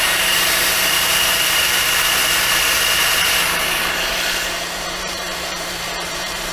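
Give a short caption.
A DeWalt 12V cordless drill spinning a tungsten electrode against the running belt of a Delta bench grinder's belt-sander attachment, grinding the tip to a pencil point. A steady whine from the spinning drill with a grinding hiss over the grinder motor's hum.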